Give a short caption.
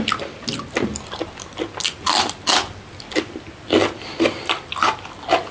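A person chewing and biting crunchy raw vegetable close to the microphone.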